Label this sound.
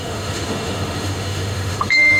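metal clink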